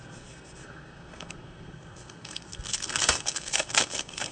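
Foil trading-card pack wrapper crinkling in the hands, starting about halfway in and lasting about two seconds, as a pack is opened.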